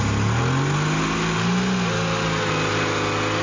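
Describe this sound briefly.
Lada Niva's four-cylinder petrol engine revving hard under load as it pulls up a muddy rut.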